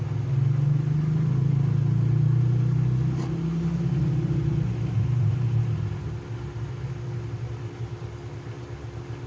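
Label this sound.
traffic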